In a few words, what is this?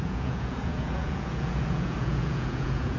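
ambient noise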